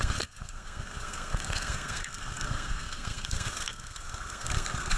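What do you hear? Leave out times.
Mountain bike riding fast down a rough dirt singletrack: wind buffeting the bike-mounted microphone and tyres rumbling over the ground, with the bike rattling and knocking sharply over bumps now and then.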